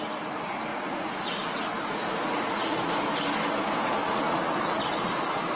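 Street traffic noise, a steady rush that swells to a peak about four seconds in as a vehicle passes. Faint high bird chirps come through it about once a second.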